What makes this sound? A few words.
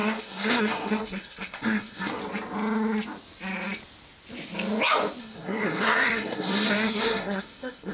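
puppy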